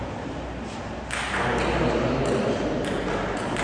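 Table tennis ball being struck back and forth in a rally, about five sharp clicks of ball on bat and table, roughly one every half to three-quarters of a second, with a little echo from a large hall.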